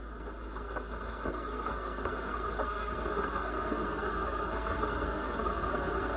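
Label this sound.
coffee maker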